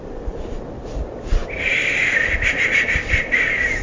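A person crying softly, sniffling and breathing unevenly, getting louder about two seconds in.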